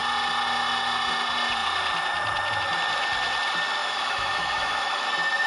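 Electric motor in a Maytronics Dolphin pool robot's motor block running steadily with a whine. A low hum underneath stops about one and a half seconds in.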